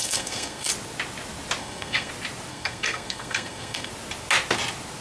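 Small clicks and taps of a laptop power adapter's plug and cable being handled and pushed into the charging port on the side of an Asus X541U laptop, with one sharper click about three-quarters of the way through.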